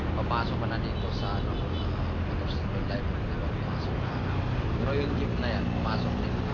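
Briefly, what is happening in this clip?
Motorcycle engine running steadily at cruising speed under a constant rush of wind and road noise, heard from a camera mounted on the moving bike.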